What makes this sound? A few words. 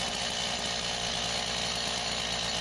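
chainsaw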